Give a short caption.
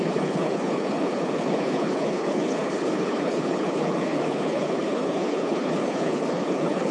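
River water rushing steadily over a shallow rocky riffle, a constant even wash with no separate splashes.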